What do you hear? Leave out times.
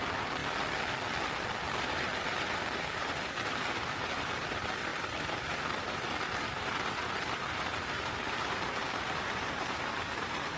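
Steady summer rain falling, an even hiss that holds at the same level throughout.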